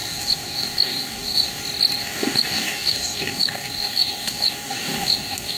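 An insect chirping steadily in a high, even pulse about three times a second, with a few faint, brief animal calls beneath it.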